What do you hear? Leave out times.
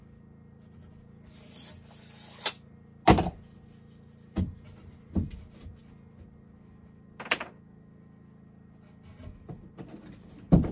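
Carpentry work: scattered knocks and thuds of wood and tools being handled, with several short runs of a power tool, likely a drill.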